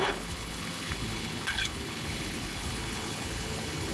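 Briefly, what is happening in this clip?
Couscous, spinach and tomatoes sizzling steadily on a Blackstone flat-top griddle while metal spatulas scrape and tap on the griddle's steel top.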